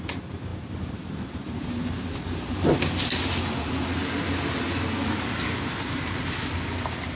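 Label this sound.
alcohol stove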